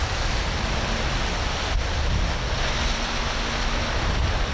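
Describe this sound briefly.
Surf and wind buffeting the microphone, with the steady drone of a center-console boat's outboard engines running at speed through rough water.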